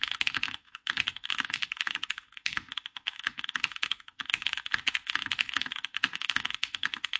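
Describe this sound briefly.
Fast, continuous typing on a Daji Ocho Cuatro TKL custom mechanical keyboard with a top-mounted aluminium plate, lubed and filmed JWK Alpaca V2 linear switches and GMK keycaps.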